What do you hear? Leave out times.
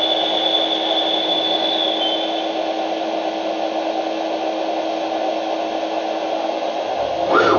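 CNC lathe running steadily with a high whine while a boring bar cuts inside the bore of the part.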